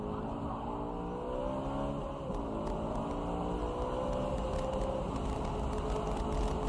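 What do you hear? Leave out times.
BMW E92 M3's V8 engine running hard on track, its pitch climbing through the rev range and dropping back with each shift.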